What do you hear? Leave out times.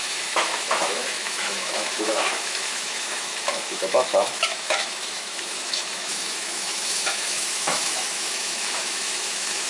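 Cornstarch-dusted chicken pieces sizzling in oil in a skillet over low heat, with a few sharp clicks of metal tongs against the pan as the pieces are turned.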